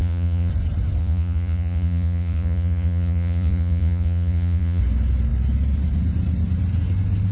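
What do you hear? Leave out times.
Vehicle engine and exhaust running steadily at low speed: a loud, low drone that holds without revving.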